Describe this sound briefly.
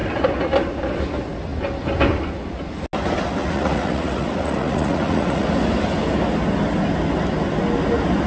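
Hydraulic demolition excavator working on a concrete building: a steady engine rumble with a faint high hydraulic whine, broken by sharp cracks and clatters as concrete is crushed and rubble falls.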